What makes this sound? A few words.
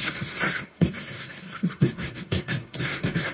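marker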